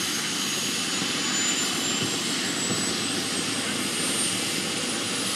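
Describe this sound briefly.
Model turboprop turbine of an RC scale Embraer T-27 Tucano running, a high whine climbing slowly in pitch over a steady rushing noise.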